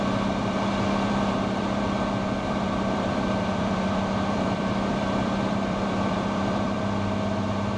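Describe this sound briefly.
Cirrus SR20's six-cylinder Continental piston engine and propeller droning steadily at reduced power, heard inside the cockpit on final approach.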